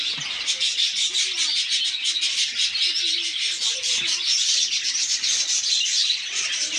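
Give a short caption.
A flock of caged budgerigars chattering and chirping together in a dense, unbroken twitter.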